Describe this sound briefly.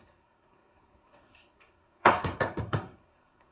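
Eggs tapped against the rim of a stainless steel mixing bowl and broken into the flour: a few soft taps early.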